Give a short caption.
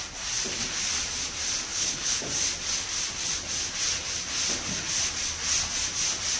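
Cloth duster rubbing chalk writing off a chalkboard.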